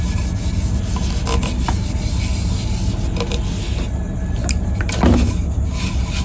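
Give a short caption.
A cloth rubbing oil finish onto a freshly sanded ash bowl, a steady soft rubbing of cloth on wood over a low steady hum. There are a couple of brief knocks.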